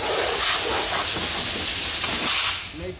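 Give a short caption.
Compressed-air blow gun hissing as it blows sanding dust off a filled car body panel. A short blast comes first.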